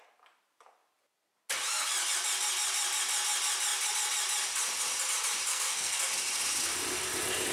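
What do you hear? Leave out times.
Freshly rebuilt Ford Fiesta ST turbo engine running for the first time on new spark plugs and coils.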